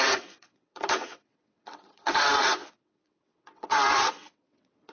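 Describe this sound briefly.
Compact cordless power driver spinning out the 7/16 bolts around a steel fuel tank's sending-unit flange in about a dozen short whirring bursts, one bolt at a time.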